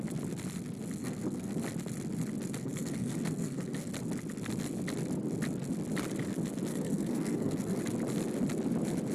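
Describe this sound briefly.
Wind rushing over the microphone and tyre rumble from a Brompton folding bicycle being ridden, with a few sharp rattles from the bike.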